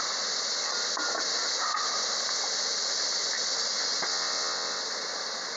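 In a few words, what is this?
pot lid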